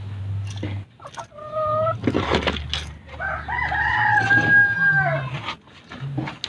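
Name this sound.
rooster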